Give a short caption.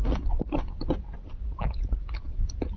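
Close-miked chewing and biting of a crisp chocolate-coated snack.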